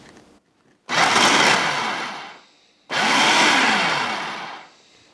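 Small food processor pulsed twice, two separate whirring bursts of about a second and a half each that fade away at their ends, its blade chopping cold diced butter into flour for a pastry crust.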